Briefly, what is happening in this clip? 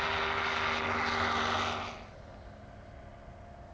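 Evolution Revolt ultralight trike's engine and propeller droning in flight.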